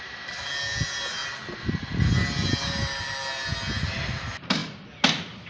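A low rumble on a building site, then near the end three sharp hammer blows about half a second apart, from carpenters working on timber slab and beam formwork.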